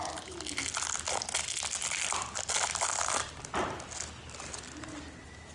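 Plastic wrapper crinkling and tearing as a stick of pink modelling clay is unwrapped by hand, a dense crackle that stops about four seconds in.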